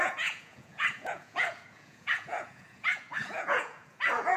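Dogs barking repeatedly while playing, about two barks a second, with a quick run of barks near the end.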